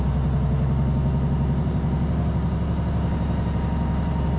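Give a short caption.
Plow truck's engine running as it drives, heard from inside the cab.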